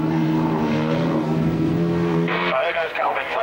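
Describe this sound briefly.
Solo grasstrack motorcycle's single-cylinder engine running flat out on a flying lap.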